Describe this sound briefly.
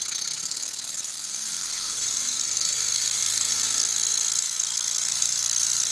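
Small alpha Stirling engine model running, a steady fast mechanical rattle with a low hum from its pistons and flywheel.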